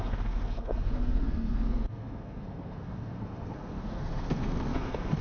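Car engine rumbling low as a tyre rolls slowly over sliced bell peppers on asphalt. After a sudden cut, a tyre rolls onto a whole bell pepper and crushes it with short crackling snaps near the end.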